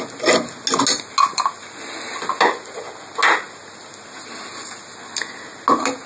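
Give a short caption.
Handling noise of downlight bulbs: scattered small clicks and light knocks of the metal bulb casings against each other and the ceiling light fitting.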